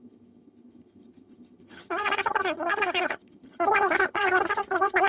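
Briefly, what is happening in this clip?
Several drawn-out, wavering animal calls over a steady low hum.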